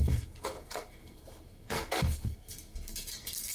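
Cardboard box of Panini Absolute football cards being handled and opened on a table: one loud knock about a quarter second in, a few lighter knocks around two seconds in, and faint rustling of packaging near the end.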